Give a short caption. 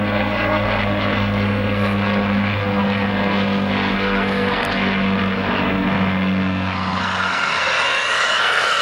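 Avro Lancaster's four Rolls-Royce Merlin piston engines running steadily in a low pass.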